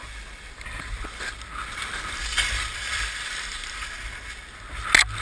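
Skis sliding and scraping over packed snow in a steady hiss, with low rumble on the camera. A single sharp knock about five seconds in, then louder scraping.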